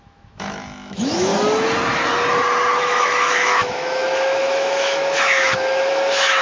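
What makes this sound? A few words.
vacuum cleaner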